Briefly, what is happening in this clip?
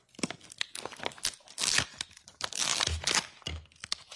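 Sealed plastic evidence bag being cut and torn open with scissors and handled.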